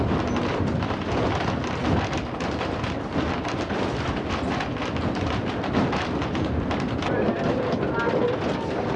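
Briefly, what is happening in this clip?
Electric trolley car running along its track, heard from inside the car: a steady rattling rumble of wheels on rail, full of small clicks and knocks.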